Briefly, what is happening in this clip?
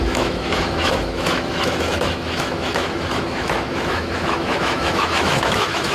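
Boston Dynamics Spot quadruped robots' electric leg motors whining steadily, with scattered clicks and knocks of their feet on a hard floor and of the arm working a door.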